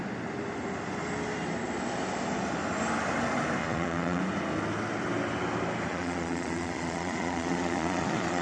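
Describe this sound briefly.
Road traffic.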